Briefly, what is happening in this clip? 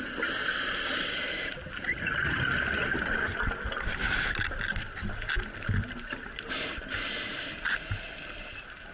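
Underwater sound of scuba breathing through a regulator: muffled exhaled bubbles swell up a few times, over a steady faint hum.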